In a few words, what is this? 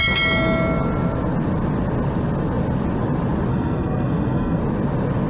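jet aircraft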